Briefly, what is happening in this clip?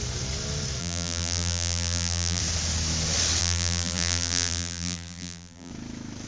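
Off-road vehicle engines revving hard in deep mud, the pitch climbing and falling over and over.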